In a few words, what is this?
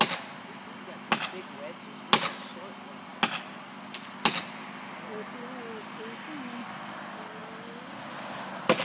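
tree chopping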